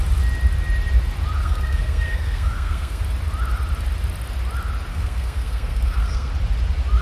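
Outdoor ambience: a steady low rumble, with a short call repeated about once a second.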